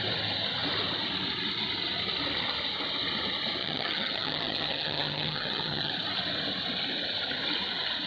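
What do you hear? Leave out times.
Small stream splashing and trickling steadily down a low cascade over rocks.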